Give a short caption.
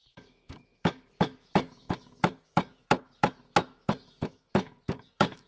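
Raw meat being chopped into mince with a small hatchet on a wooden chopping board.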